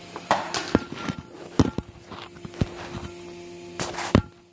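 Scattered metal clinks and knocks as a lug nut and socket are handled and set in a steel bench vise, the loudest about two seconds in and near the end, over a steady low hum.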